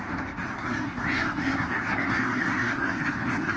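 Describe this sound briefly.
A large flock of about a thousand domestic ducks quacking all together in a steady, continuous din.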